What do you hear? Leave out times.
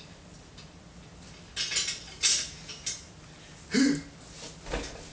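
Metal clinks and clanks from a home weight bench: the weight plates and steel frame knock as its arm and leg-extension attachments are worked, about six sharp knocks in all.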